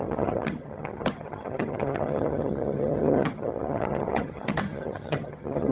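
Aerial firework shells bursting, about ten sharp bangs at irregular intervals, some only a few tenths of a second apart.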